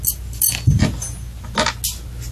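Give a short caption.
Hand screwdriver turning a small screw out of a circuit-board mounting inside a metal inverter case.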